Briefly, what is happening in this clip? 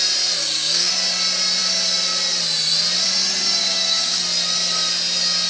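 KY202 toy coaxial helicopter's electric motors and counter-rotating rotors whining steadily in a hover.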